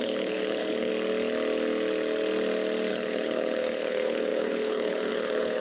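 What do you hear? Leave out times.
Small garden tractor engine running hard under load as it drags a stoneboat weight sled.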